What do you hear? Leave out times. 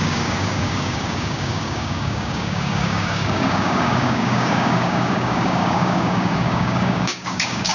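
Steady engine-like drone of a running motor in the background.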